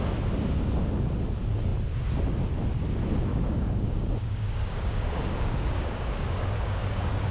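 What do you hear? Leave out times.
Wind buffeting the microphone in a heavy low rumble, over the rushing wash of sea water around the bow of a sailing ship under way.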